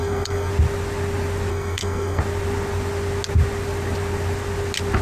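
Computer mouse clicking while points are dragged on screen: four sharp clicks about every second and a half, each followed by a softer low knock, over a steady low hum.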